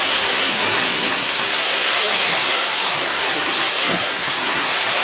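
Steady rushing noise with a faint low hum underneath.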